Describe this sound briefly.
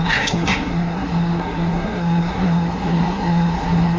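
Plastic clicks as a replacement lens is flexed and worked out of an Oakley Sutro sunglasses frame.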